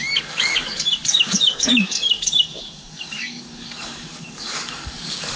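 A songbird sings a quick phrase of high, arching notes lasting about two and a half seconds. Rustling in the grass follows near the end.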